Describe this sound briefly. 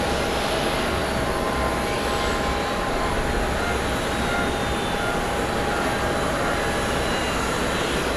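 Jet airliner engines at an airfield. First a Boeing 777-300ER runs along the runway.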